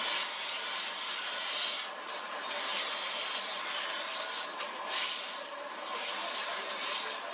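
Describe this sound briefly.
Belt-driven grinding wheel running steadily while scissor blades are pressed against it for sharpening: a hissing grind that swells and fades again and again with each pass of the blade, over the steady whir of the wheel and its drive.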